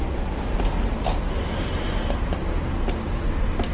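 A handful of short, separate computer mouse clicks, spaced irregularly, over a low steady hum of room noise.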